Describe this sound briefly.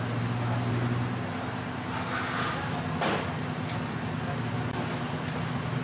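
Water trickling from the final-drive oil drain bolt of a Yamaha Mio M3 scooter into a metal pan, over a steady low hum.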